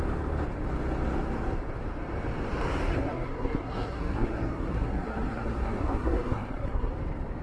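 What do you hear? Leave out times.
Sport motorcycle riding at about 50 km/h, engine running under a dense rush of wind and road noise.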